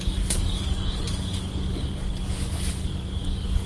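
Insects chirring steadily over a low background rumble, with two sharp clicks: a light one about half a second in and a louder one near the end.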